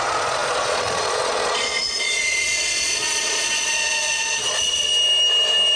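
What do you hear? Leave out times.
Harbor Freight metal-cutting bandsaw running.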